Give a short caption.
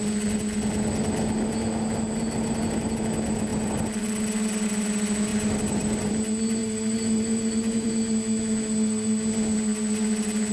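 A home-built TBS Discovery Pro quadcopter's motors and propellers hum steadily in flight, with a thin high whine above, heard from the drone's own camera.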